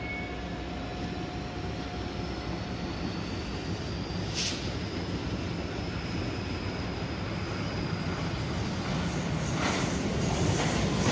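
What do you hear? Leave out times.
CPTM electric suburban train running close past on the tracks, steel wheels rumbling and clacking over the rails with thin high wheel squeals.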